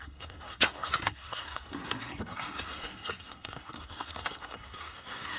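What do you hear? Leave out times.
Paper booklets and cards being shuffled and handled in a vinyl owner's-manual wallet: irregular rustles, crinkles and light taps, with some fingers brushing against the phone.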